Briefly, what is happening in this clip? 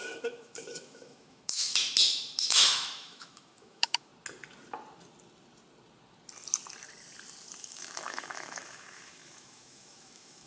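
A cold drink being made in a glass: juice and sparkling water poured over ice, with clinks and knocks of glass and cans on the counter. It comes as a string of separate sounds with short gaps.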